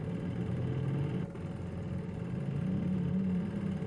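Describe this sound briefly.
Single-cylinder four-stroke trail motorcycle engine running and being revved, its pitch rising and falling as the bike is ridden over dirt.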